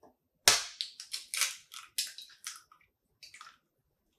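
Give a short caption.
A whole egg being cracked open: one sharp knock of the shell.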